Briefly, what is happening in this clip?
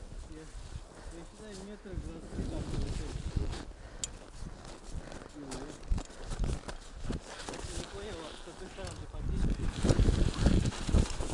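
Mountain bike ridden over packed snow.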